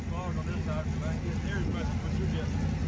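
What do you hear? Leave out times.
Late model race car's V8 engine running with an uneven, pulsing beat.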